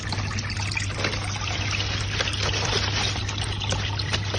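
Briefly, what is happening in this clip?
Water trickling steadily into a pond, with a steady low hum underneath.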